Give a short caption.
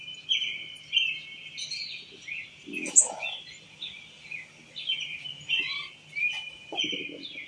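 Small birds chirping and twittering almost without pause, faint, from a bird video playing through a tablet's speaker, with a few soft rustling bumps.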